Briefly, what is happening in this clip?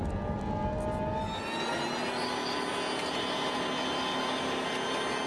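Driverless metro train running on its track, a steady whine of several tones over the rumble.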